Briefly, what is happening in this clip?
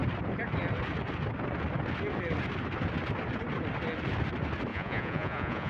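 Steady wind rushing over the microphone of a moving motorbike, an even roar with the bike's running and road noise blended into it.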